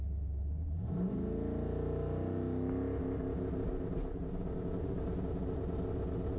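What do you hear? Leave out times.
Turbocharged LS V8 in a drag-race Camaro.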